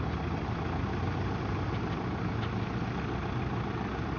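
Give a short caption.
1999 Isuzu NPR street sweeper truck running, a steady, even diesel drone with sweeper machinery noise, as it creeps across gravel.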